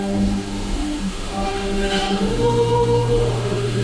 michelau, church, bells and choir
Nearby the church in front of a house where someone does the dishes. The organ sound from inside the church, then the hour bells of the church followed by the distant sound of the church choir and a train passing by on a windy summer morning.
Michelau, Kirche, Glocken und Chor
Bei der Kirche vor einem Haus, wo jemand den Abwasch macht. Die Orgel ertönt aus der Kirche, dann die Stundenglocke, gefolgt von einem entfernten Laut des Kirchenchors. Ein Zug fährt vorbei an einem windigen Sommermorgen.
Michelau, église, cloches
A proximité de l’église devant une maison où quelqu’un fait la vaisselle. Le son de l’orgue en provenance de l’église, puis le carillon de l’église de l’heure juste suivi du bruit distant de la chorale paroissiale et un train qui passe, sur fond de matin d’été venteux.
Project - Klangraum Our - topographic field recordings, sound objects and social ambiences
Bourscheid, Luxembourg